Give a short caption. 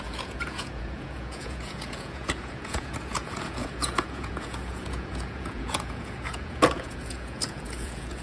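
Cardboard card boxes and playing cards being handled: scattered light clicks, taps and rustles as the cards are fanned and the boxes are moved.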